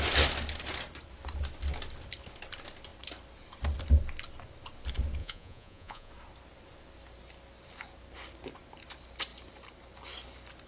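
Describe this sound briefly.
Fried chicken being bitten and chewed close to the microphone.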